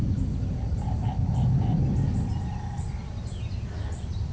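Outdoor field ambience: a steady low rumble of wind on the microphone with scattered short, faint bird chirps.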